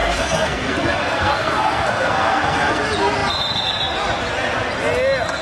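Live sound of an indoor basketball game: a ball bouncing on the hardwood amid players' and spectators' voices in a large gym.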